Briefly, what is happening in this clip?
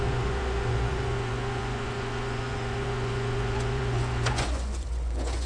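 Diesel engines of a car crusher and a wheel loader running steadily.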